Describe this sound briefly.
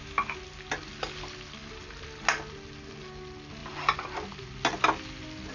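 Sliced bitter gourd (karela) in a gram-flour spice coating frying in oil in a stainless steel kadai, sizzling steadily while a metal spoon stirs it, scraping and clinking against the pan several times.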